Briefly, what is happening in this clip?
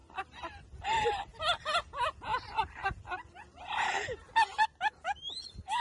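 Yellow-naped amazon parrot vocalizing in a rapid run of short, speech-like syllables that rise and fall in pitch.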